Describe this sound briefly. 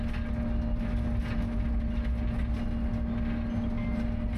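Pakistan Railways GEU-40 diesel-electric locomotive.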